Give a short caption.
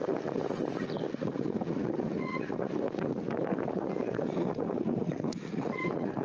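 Steady rushing wind buffeting the microphone, with a few faint short chirps above it.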